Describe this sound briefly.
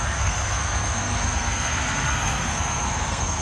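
A driver's clubhead striking a golf ball off the tee.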